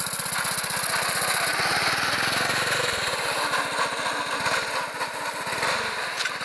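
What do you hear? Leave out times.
Predator 212 single-cylinder four-stroke engine on a drift trike, revving up and down as the trike drives around, its pitch rising and falling again and again.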